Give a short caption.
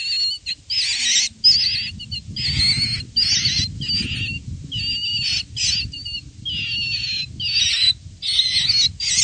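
Young, just-fledged myna calling over and over with short harsh calls, bill held wide open.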